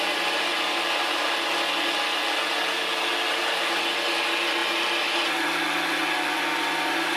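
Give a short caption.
Small lathe motor running with a steady whine while a hand-held tool scrapes a spinning Delrin hammer head.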